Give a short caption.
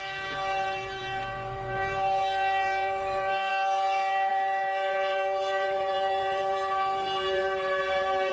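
Diesel locomotive horn held in one long chord, its pitch sagging slightly, as a train ploughs through deep snow.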